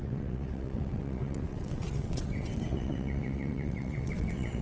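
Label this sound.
bird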